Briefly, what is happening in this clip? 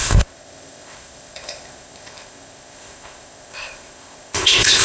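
A cloth rubbing over a wet stainless-steel sink.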